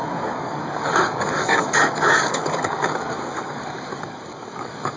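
Cardboard packaging and a paper tag being handled: a quick cluster of short rustles and scrapes about a second in, then only faint background hiss.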